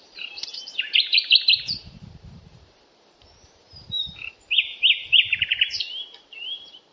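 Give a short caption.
A songbird singing about eight short high-pitched phrases with brief pauses between them, each phrase built around a fast trill.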